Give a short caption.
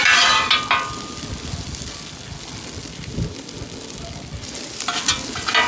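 Metal spatula scraping across a hot steel flat-top griddle, scooping cooked fried rice onto a plate.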